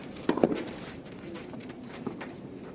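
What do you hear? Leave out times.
Tennis rally on a clay court.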